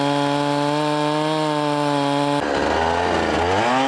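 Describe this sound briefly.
Husqvarna two-stroke chainsaw running at high speed while cutting into a large log, its pitch sagging and recovering as the chain bites.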